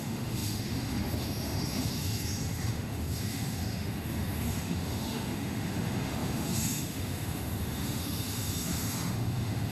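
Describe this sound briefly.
Double-stack intermodal freight cars rolling past on steel wheels: a steady rumble of wheels on rail, with thin high-pitched wheel squeal coming and going.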